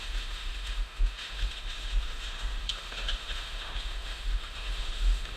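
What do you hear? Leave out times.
Skis sliding and scraping over thin, slushy spring snow.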